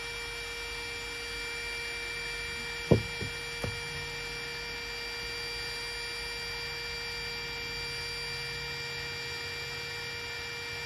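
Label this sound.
hum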